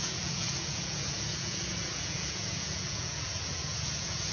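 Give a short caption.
Steady outdoor background noise: a constant low rumble with a high hiss over it, with no distinct events.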